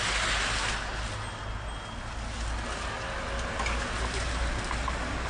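Steady low rumble of street traffic, with a swell of hissing noise in the first second and a few light clicks about four and five seconds in.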